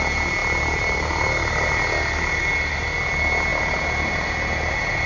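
Electric 700-size RC helicopter hovering at a low head speed of about 1100 RPM. It gives a steady high whine over the rotor's low, even beat.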